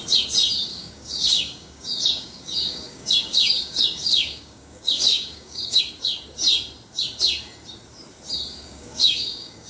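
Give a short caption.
House sparrows chirping.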